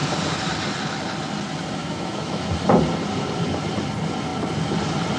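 Stirling single-wheeler steam locomotive (GNR No. 1) pulling away slowly from a stand: steady running and steam noise with one louder beat about three seconds in. The driver is easing the regulator open gently to avoid a wheel slip on its single pair of driving wheels.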